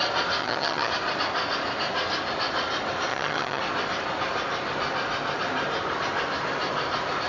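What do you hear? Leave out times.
Model train running on layout track: a steam locomotive pulling passenger cars, its wheels clicking rapidly and evenly over the rails.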